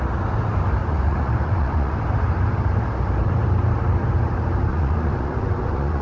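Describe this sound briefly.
Steady low rumble of distant road traffic, with no distinct events.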